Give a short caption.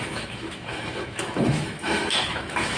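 Close-up eating sounds of a man chewing rolled egg in a very hot chili sauce: wet mouth noises and breaths through the open mouth. A few short, sharp, louder sounds break in.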